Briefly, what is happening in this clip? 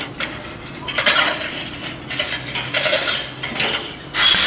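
An African grey parrot and its wire cage: a run of short, irregular scratchy rustles and flutters.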